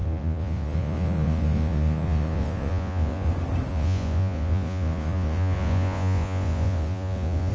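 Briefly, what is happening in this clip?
Ride inside a moving tram: a steady low running hum.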